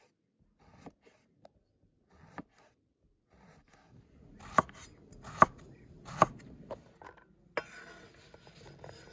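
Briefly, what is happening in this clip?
Kitchen knife chopping onion on a wooden cutting board.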